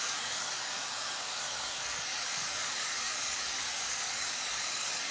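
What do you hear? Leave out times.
Skin Research Institute StyleWrap 4-in-1 dryer brush running steadily, its fan blowing air through the Coanda curling barrel as hair wraps around it: an even rushing hiss.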